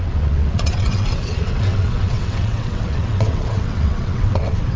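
Steady low road-traffic rumble, with a few sharp metallic clinks of a steel ladle against steel pots and plates, a cluster about a second in and single ones later.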